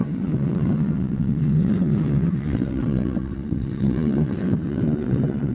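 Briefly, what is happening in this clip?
Passenger coaches of a steam-hauled train rolling past close by: a steady heavy rumble with the repeated clatter of wheels over rail joints.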